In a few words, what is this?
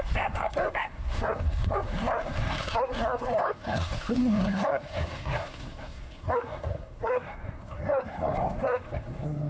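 dog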